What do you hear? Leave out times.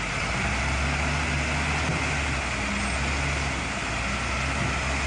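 SEM wheel loader's diesel engine running under load, revving up and settling back several times, over a steady high hiss.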